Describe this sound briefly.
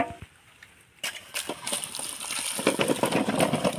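Water pouring and splashing into a steel bowl while hands scrub and turn muddy potatoes, the potatoes knocking against the metal.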